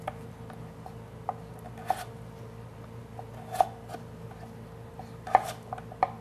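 Chef's knife cutting through a potato and knocking on a wooden cutting board: irregular, unhurried knocks, with the sharpest a little past halfway and another near the end.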